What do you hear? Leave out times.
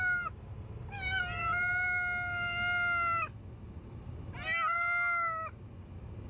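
Domestic cat meowing again and again from inside a plastic pet carrier.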